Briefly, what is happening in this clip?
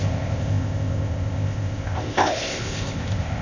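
John Deere 60P mini excavator's diesel engine running steadily under load as it pushes over and tears out brush and small trees.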